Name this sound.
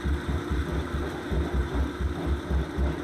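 pulse motor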